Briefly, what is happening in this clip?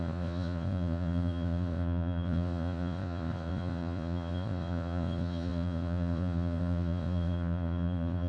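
HQ800 multi-purpose lathe running under power, turning down a hard steel output shaft.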